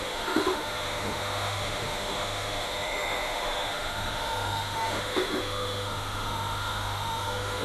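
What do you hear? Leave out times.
Corded electric hair clippers buzzing steadily as they trim short hair, with occasional light clicks.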